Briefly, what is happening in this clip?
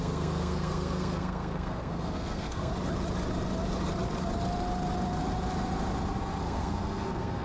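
Sodikart go-kart engine running under way, its pitch slowly rising and falling as the kart accelerates and slows, over a steady rush of noise.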